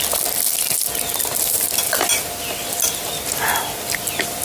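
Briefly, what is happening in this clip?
Meal sounds: scattered small clicks, crunches and crinkles of plastic.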